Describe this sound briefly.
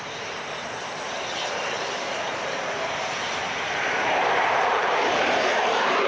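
Jet engines of aircraft taking off.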